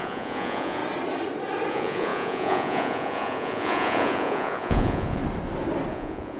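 Jet aircraft noise rising in level, with one sudden deep boom about four and a half seconds in, then fading near the end.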